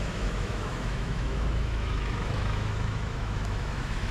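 City street traffic: cars and vans running and passing close by, with a steady low engine rumble under a constant hiss of road noise.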